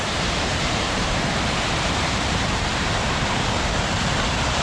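Steady rushing noise of wind buffeting the microphone, mixed with the wash of sea surf.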